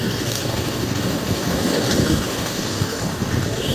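Street traffic on a rain-wet road: engines of passing auto-rickshaws and scooters running.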